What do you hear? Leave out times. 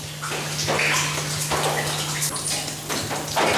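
Irregular splashing and trickling of water, with a steady low hum underneath.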